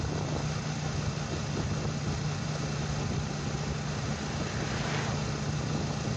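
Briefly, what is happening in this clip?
Motorcycle engine running steadily while riding along a road, with wind and tyre noise.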